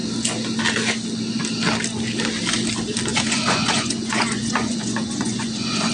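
Kitchen knife cutting into a whole roasted rotisserie chicken, with many small irregular clicks as the blade works through the skin and meat.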